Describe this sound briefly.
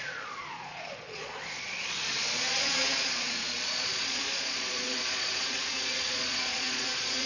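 Micro shock-flyer's 9 g brushless outrunner motor (WOW 9g) spinning a 7x3.5 propeller, a steady buzzing whine whose pitch wavers with the throttle as the plane flies.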